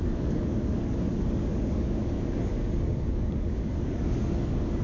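Steady low engine rumble with a constant hum on top, the sound of motor traffic.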